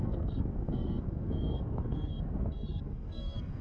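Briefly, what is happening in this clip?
Airflow rushing loudly over the microphone in paraglider flight, with a paragliding variometer beeping.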